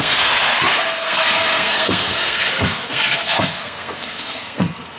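Steady rushing noise with a faint hum, over about six scattered sharp knocks and taps from work on a wooden boat; the rushing fades toward the end.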